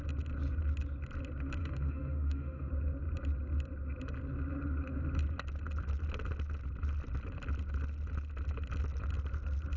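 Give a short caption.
Wind buffeting the microphone of a mountain bike's action camera while riding, a loud, steady low rumble, with tyre noise underneath.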